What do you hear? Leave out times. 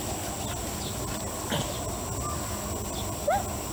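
Steady high-pitched drone of crickets or similar insects.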